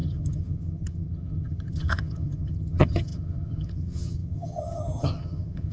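Wind rumbling steadily on the camera microphone over a faint steady hum, with a few short clicks and knocks, the sharpest about two and a half seconds in, as a lure is worked out of a fish's mouth and the fish is handled.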